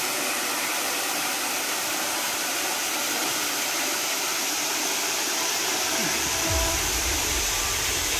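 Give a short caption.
Steady rushing noise of a waterfall's falling water.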